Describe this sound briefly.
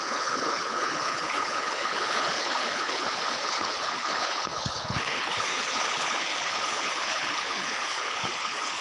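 Muddy floodwater rushing and gurgling across a flooded field, a steady rushing noise.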